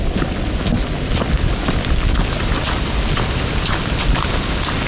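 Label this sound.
footsteps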